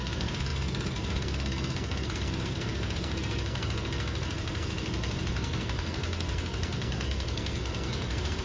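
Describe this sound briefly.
Two-stroke engine of a 16-inch Poulan chainsaw being pull-started after sitting unused for a while.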